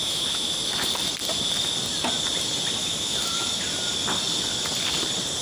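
A steady, high-pitched insect chorus, with a few sharp knocks about a second in and a couple of fainter ones later.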